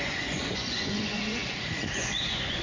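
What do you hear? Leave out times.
Wild songbirds chirping and singing, many short high calls scattered throughout, over a steady outdoor background hiss.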